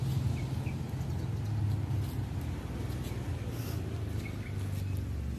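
Steady low rumble, with a few faint short bird chirps about half a second in and again near the end.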